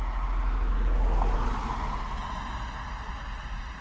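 Road traffic: a vehicle passes by, its noise swelling to a peak about one and a half seconds in and then fading away, over a steady low rumble of more distant traffic.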